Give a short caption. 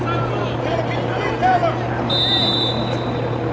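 Spectators talking and calling out at a soccer game, scattered voices over a steady low hum.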